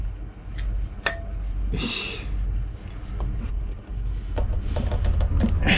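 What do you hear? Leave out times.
Hands and tools working on a motorcycle wheel during tyre fitting: scattered light clicks and taps from rim protectors and metal tyre levers against the rim.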